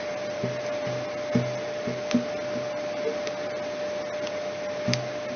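Fingers handling small paper and card cut-outs: a few soft clicks and taps, scattered unevenly, over a faint steady hum.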